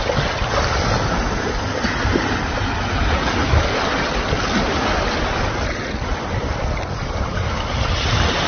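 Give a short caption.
Small sea waves lapping and washing over rocks and sand in shallow water, with wind buffeting the microphone.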